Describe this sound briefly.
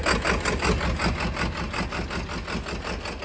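The engine of a custom hot-rod Ford tractor idling with a quick, even exhaust pulse.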